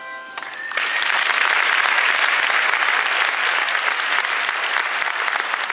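The final chord of a handbell choir rings and fades away. After about a second an audience breaks into applause, and the clapping stays steady and dense.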